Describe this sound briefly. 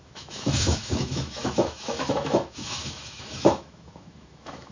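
Broken plastic pieces being handled and dropped into a cardboard box: irregular rustling and light clattering.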